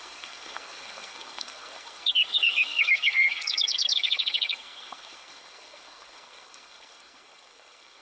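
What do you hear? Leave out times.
A songbird singing four short phrases of quick, high, sweeping notes and trills, with long pauses between them, over a faint steady background hiss.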